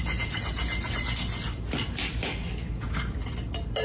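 Crushed ice rattling fast in a stainless steel two-tin cocktail shaker as it is shaken hard. The rattle stops after about two seconds and is followed by three sharp metallic knocks. Near the end there is a clink as the two tins are pulled apart.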